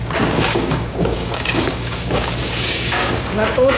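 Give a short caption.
Mahjong tiles clicking and clacking against each other and the table as players draw and discard.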